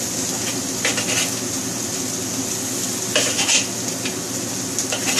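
Chicken and vegetables sizzling in oil in a wok over high gas heat, with a spatula scraping and clinking against the wok as they are stir-fried. The steady sizzle is broken by a few louder scrapes, strongest about three and a half seconds in.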